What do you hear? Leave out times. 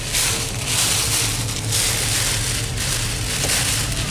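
Car driving on a rain-soaked road, heard from inside the cabin: a steady low drone of engine and tyres under the hiss of heavy rain on the roof and windscreen.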